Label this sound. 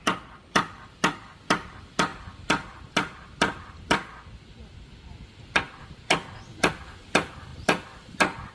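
tool strikes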